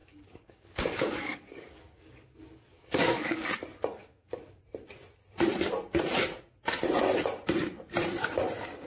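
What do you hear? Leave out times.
Metal ladle scraping cooked rice out of one aluminium pot and spreading it over another as the top rice layer of a chicken biryani is laid.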